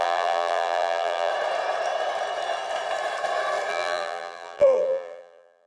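A huge open-air rally crowd cheering and shouting, a dense steady sound of many voices together. It fades away near the end, with a sharp click about four and a half seconds in.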